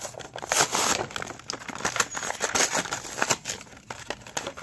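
Plastic blister pack and cardboard backing card of a diecast toy car being torn apart and crinkled by hand: a continuous run of irregular crackles and tearing, loudest about a second in.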